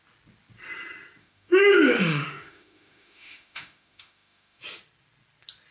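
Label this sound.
human voice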